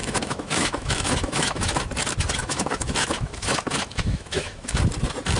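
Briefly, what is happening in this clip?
Hand hacksaw cutting through a strip of pallet wood, with quick, even back-and-forth rasping strokes.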